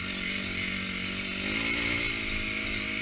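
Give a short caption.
Honda CRF250R dirt bike's single-cylinder four-stroke engine under way.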